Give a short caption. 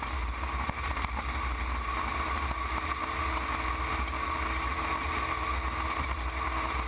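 Racing jet boat's engine running steadily at speed, heard from the open cockpit with heavy wind and water rush over it.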